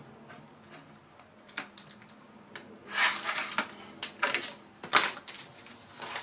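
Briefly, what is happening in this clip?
Replacement keyboard being pressed and seated into a Lenovo B50-80 laptop's top case: irregular sharp plastic clicks and key clatter, some single and some in quick clusters.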